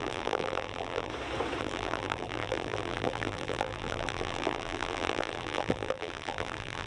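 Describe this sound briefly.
Loose stone crunching and sliding as heavy diesel machinery moves it: a dense crackling rush over a diesel engine running.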